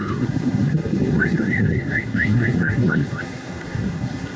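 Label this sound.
bird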